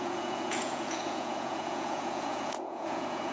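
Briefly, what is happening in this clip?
Heavy lorry diesel engines idling, with a truck's reversing alarm beeping evenly at a high pitch throughout.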